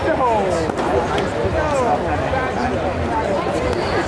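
Background chatter of several voices in a large sports hall, with a sharp knock about a second in.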